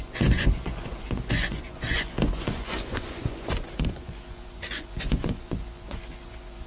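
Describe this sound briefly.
Black felt-tip marker writing on a large paper pad: an irregular run of short strokes, one digit after another, over a faint steady hum.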